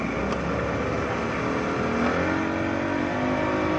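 200-horsepower speedboat engine heard from inside the passenger cabin, its pitch climbing steadily from about halfway through as the boat accelerates.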